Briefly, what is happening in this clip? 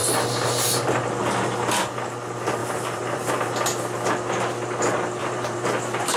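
Hand filing and scraping at a workbench, with scattered light taps and knocks of tools over a steady background hum.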